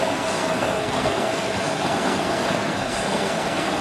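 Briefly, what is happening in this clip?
Commercial popcorn machine running.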